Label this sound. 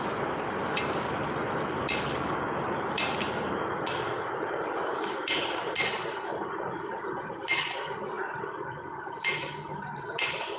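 dishes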